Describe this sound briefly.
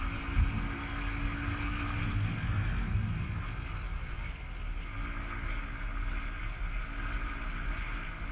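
Royal Enfield Thunderbird's single-cylinder engine running on the move, with steady wind rush on the microphone.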